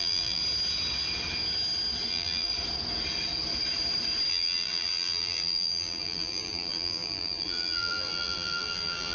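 A freight train of four-axle cement wagons rolls slowly past behind an ITL Blue Tiger diesel locomotive, its wheels giving a steady high-pitched squeal over the low rumble of the train. A second, lower squeal joins in near the end.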